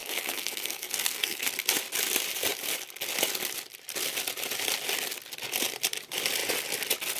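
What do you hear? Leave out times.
Thin plastic packaging crinkling and crackling under hands: a plastic mailer bag being opened and a tote bag handled in its clear plastic sleeve.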